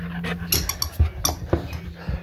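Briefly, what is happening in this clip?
A Labrador puppy chewing a rubber squeaky toy, squeezing out high squeaks again and again in short runs, with gnawing clicks in between.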